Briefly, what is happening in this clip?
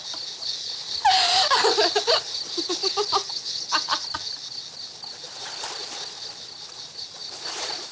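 A steady high insect chirring, typical of cicadas in summer pine scrub.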